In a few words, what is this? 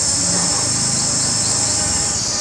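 insects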